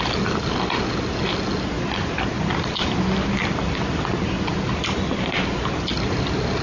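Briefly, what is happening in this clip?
Chewing and biting of lemon pepper chicken wings.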